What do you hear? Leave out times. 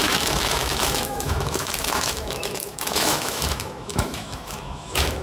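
A comic's plastic poly bag being torn open and crinkled by hand: a string of irregular crackles and rustles.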